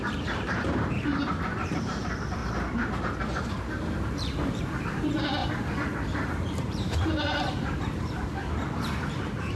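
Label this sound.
goat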